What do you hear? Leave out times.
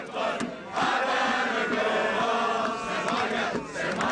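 A crowd of rugby supporters cheering, shouting and chanting together in celebration, many voices overlapping, with a couple of brief lulls.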